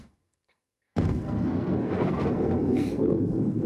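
A soft thump, then about a second of near silence, then a sudden loud rumble that runs on steadily. It is the rolling of a ball down a skittle alley, which the puppets take for a "thunder goat" clattering junk on the moon.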